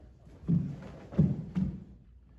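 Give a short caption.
Bare feet thudding and sliding on a wooden floor, with karate uniforms rustling, as two karateka turn, kick and land back in stance.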